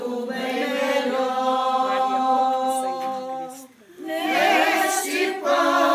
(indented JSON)
{
  "title": "Tangara, MG, Brasil - Mass for Sao Sebastian, during the night, outisde",
  "date": "2019-01-18 20:00:00",
  "description": "Mass for Sao Sebastian, outside during the night, in the countryside of Minas Gerais (Brasil). A group of 30 people (approx.) praying and singing for the celebration of Sao Sebastian during the night of 18th of January 2019 in the Tangara Community in Minas Gerais (Brasil).\nRecorded by an Ambeo Smart Headset by Sennheiser\nGPS: -20.1160861, -43.7318028",
  "latitude": "-20.12",
  "longitude": "-43.73",
  "altitude": "1045",
  "timezone": "America/Sao_Paulo"
}